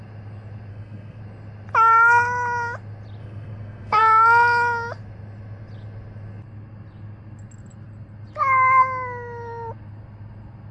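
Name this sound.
cat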